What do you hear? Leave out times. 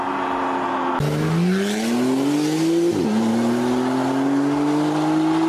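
Porsche 911 Carrera 4S (991.2) twin-turbo flat-six with a full Fi aftermarket exhaust, accelerating hard in several runs. Each pull rises in pitch and drops sharply at an upshift.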